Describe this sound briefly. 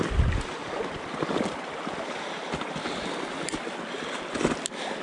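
Steady flowing-water noise of a stream, with footsteps crunching through snow and brush and a few sharp knocks and low thumps from handling or stepping.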